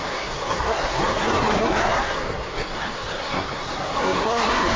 Seawaves inside a seacave
Recorded August 2021 at Naxos Greece with a Tascam DR-100 MK3